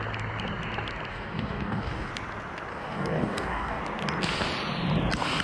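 Heavy rain pouring steadily onto creek water and foliage, with many sharp drip clicks of single drops striking close by.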